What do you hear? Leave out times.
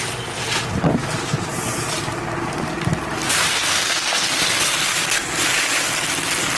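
Recyclable packaging and paper being crushed and crinkled by hand: dense, irregular crackling with many sharp clicks.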